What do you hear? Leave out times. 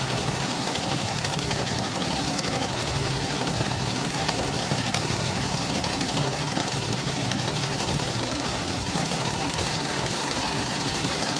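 Multi-head industrial embroidery machine running and stitching, a steady dense mechanical clatter of the needle heads.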